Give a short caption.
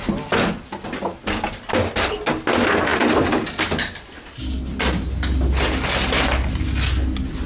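Irregular sharp clicks and knocks with rustling of clothing and gear.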